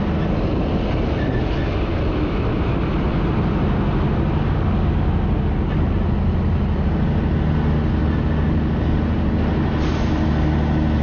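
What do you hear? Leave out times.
Peterbilt 362 cabover semi's diesel engine pulling a loaded flatbed away.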